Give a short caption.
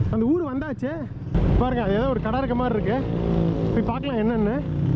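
People talking over the steady running of a vehicle engine while riding along a road.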